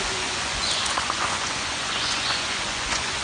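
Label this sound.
footsteps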